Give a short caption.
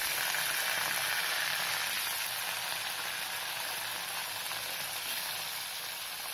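Whole slit brinjals dropped into hot sesame oil and mustard seeds in an aluminium kadai.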